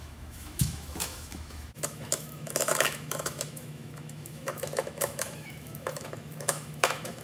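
Small toy trains clicking and clattering as they are picked up and set down, an irregular run of light clicks.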